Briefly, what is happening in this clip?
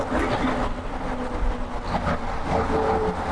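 Eahora Juliet e-bike under way.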